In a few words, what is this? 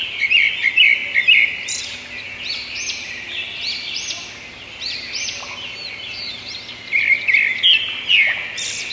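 birds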